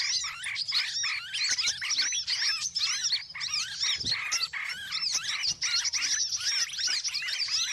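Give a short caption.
Dense, loud chorus of many small birds chirping and twittering over one another without a break: a bird-lure (suara pikat) recording played to draw all kinds of birds in.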